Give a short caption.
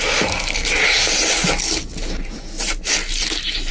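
Close-miked eating sounds: crunchy bites and chewing of crispy fried chicken and saucy rice cakes. A continuous run of crackles, with several louder crunchy stretches spread through.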